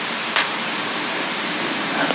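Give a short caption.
Steady hiss of background noise in a pause between speech.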